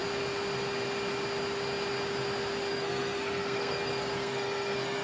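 Steady airliner cockpit noise on approach: a constant rush of air and engines with an even, steady hum.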